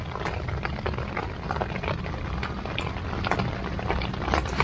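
Rain pattering on an Ozark Trail tent, heard from inside: many light, irregular ticks of drops over a low rumble.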